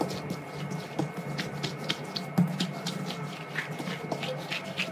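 Hands kneading soft yeast dough on a silicone baking mat: faint, irregular pats and presses, two or three a second.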